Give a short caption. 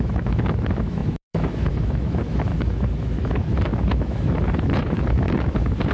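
Heavy wind buffeting the microphone on an open boat, a loud, steady rumble with constant crackling gusts.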